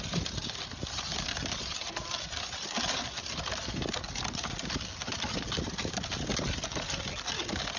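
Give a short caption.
Small wooden cart drawn by two rams rolling over a dirt road: a rumble with irregular knocks from its solid wooden wheels and the animals' hooves.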